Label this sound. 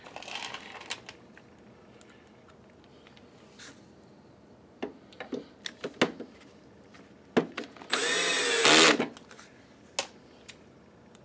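cordless drill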